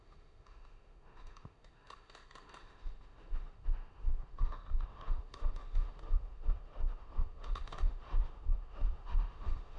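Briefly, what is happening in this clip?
Paintball markers firing.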